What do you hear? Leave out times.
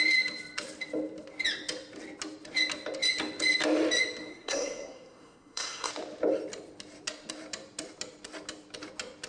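Metal clinking and scraping as a long screwdriver is knocked and levered against the draft link spring's adjusting nut on a Ferguson FE35 tractor.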